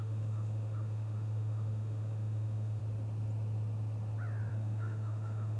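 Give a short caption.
A steady low hum throughout.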